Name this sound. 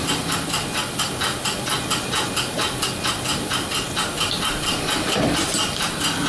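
ticking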